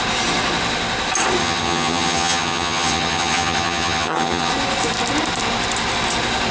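Handling noise from a disassembled smartphone's metal mid-frame, with two short knocks, the louder about four seconds in, over a steady background hum.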